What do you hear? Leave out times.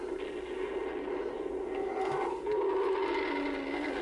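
Film soundtrack playing through a computer's speakers and picked up by a room microphone.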